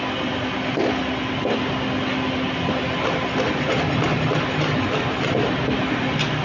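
Large kitchen knife slicing cooked pork liver on a plastic cutting board: one sharp knock about a second in, then a run of light irregular taps as the slices are cut, over a steady low hum.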